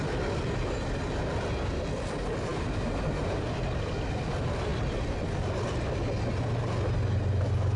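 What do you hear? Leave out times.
A string of empty coal cars rolling past, their steel wheels clacking over the rail joints with a faint squeal.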